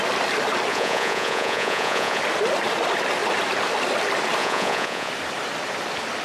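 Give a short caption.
Shallow rocky stream flowing over stones: a steady wash of running water.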